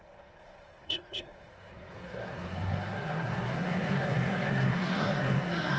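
Two short horn beeps about half a second in, then a vehicle engine starting to rev, rising in pitch and then running steadily and loudly.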